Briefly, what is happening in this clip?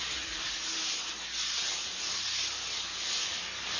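Aerosol can of Mizani hairspray spraying.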